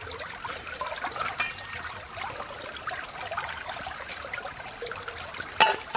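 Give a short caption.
Shallow stream running and trickling over rocks, with a few sharp clicks and knocks.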